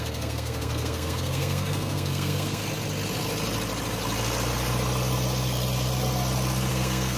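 Diesel engine of a lattice-boom crane running steadily under load. Its note shifts a couple of seconds in, then holds steady and a little louder.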